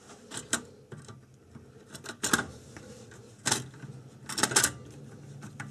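Irregular metallic clicks and knocks as a screwdriver and the meter panel's sheet-metal bracket are handled against the amplifier's steel chassis while the panel is fitted and screwed on. The loudest knocks come about two and a half, three and a half and four and a half seconds in.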